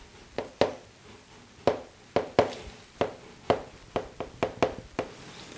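A knife blade tapping and clicking against a cake board while carving a chocolate cake: about a dozen light, irregular taps, starting about half a second in.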